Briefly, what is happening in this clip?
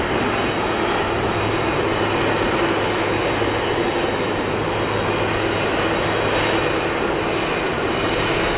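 McDonnell Douglas MD-11F freighter's jet engines running steadily as it rolls along the runway after landing: a dense, even jet noise with a thin steady high whine on top.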